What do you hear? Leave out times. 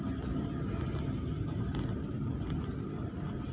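Steady engine and tyre noise of a vehicle driving along a paved road, heard from on board, a low, even rumble throughout.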